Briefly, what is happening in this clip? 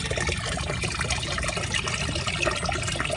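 Water trickling and splashing steadily in a koi pond, at an even level throughout.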